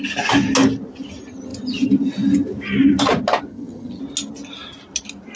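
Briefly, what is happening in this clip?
Scattered metal clicks, knocks and rattles of hand tools working on the casing and fittings of a gas boiler being stripped for scrap, with a couple of sharper knocks.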